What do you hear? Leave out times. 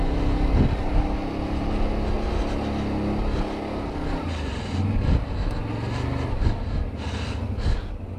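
ATV engine running steadily, with scattered knocks over it.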